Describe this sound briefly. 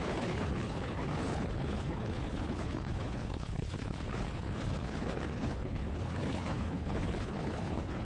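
Honda CBR1000RR inline-four sportbike ridden at road speed: steady wind noise buffeting the onboard microphone, with the engine running underneath it.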